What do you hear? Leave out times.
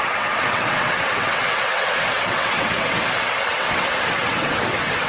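Inflatable liferaft inflating from its gas cylinder: a loud, steady hiss of gas rushing into the buoyancy tubes as they fill and the canopy rises.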